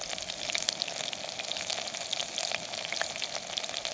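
Chunks of bear meat frying in bear fat in a small camp pot, sizzling with a steady dense crackle of tiny pops.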